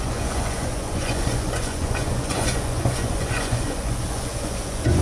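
Soft rustling and a few light ticks as finely chopped broccoli is pushed off a plate into a kadai, over a steady low hum and hiss.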